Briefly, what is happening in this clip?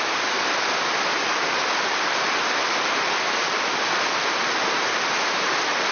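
Whitewater rapid rushing steadily, river water pouring over a rock ledge into a churning, foaming hole.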